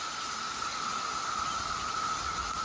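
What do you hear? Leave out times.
Chorus of Brood X 17-year periodical cicadas: a steady, unbroken drone held at one pitch.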